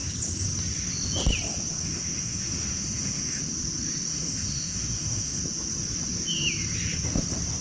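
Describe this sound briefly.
Steady high-pitched chorus of crickets, with a few sharp thuds of a soccer ball being kicked on grass, the loudest one late on.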